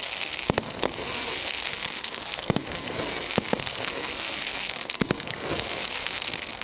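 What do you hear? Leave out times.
Fireworks display: continuous dense crackling with many sharp bangs going off throughout.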